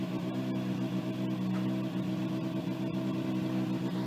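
Volkswagen Polo GTI R5 rally car's 1.6-litre turbocharged four-cylinder engine idling steadily.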